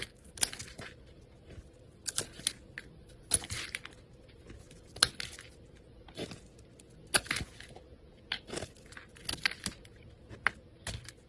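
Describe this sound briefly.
A utility-knife blade scraping and shaving dry bar soap in a series of crisp, crunchy strokes as flakes break away.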